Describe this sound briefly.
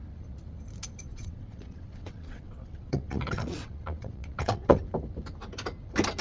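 Metal clanks, clinks and knocks as a steering rack-and-pinion is lifted up and fitted against the car's front crossmember.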